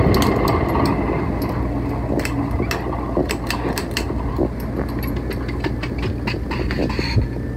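1997 Hunter Original ceiling fan running, a faint steady low hum, with scattered light clicks and ticks.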